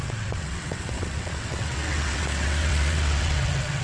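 A low, steady engine hum that grows louder about halfway through, with a few faint clicks.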